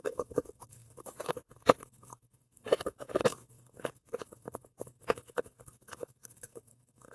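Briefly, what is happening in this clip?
Serrated knife sawing through a rubber car floor mat and its carpet backing, in short, irregular strokes.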